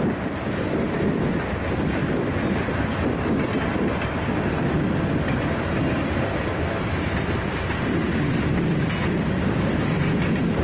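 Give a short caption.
Freight train of tank cars rolling past at close range: a steady rumble of steel wheels on rail with a repeating clickety-clack as the wheel trucks pass over rail joints.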